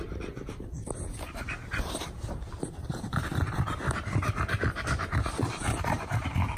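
Pit bull panting quickly and rhythmically while mouthing and chewing a giant tennis-ball rope toy; the panting grows louder about halfway through.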